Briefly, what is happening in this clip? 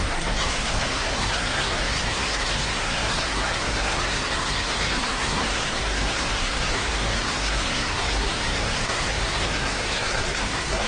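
Steady rain falling on a surface.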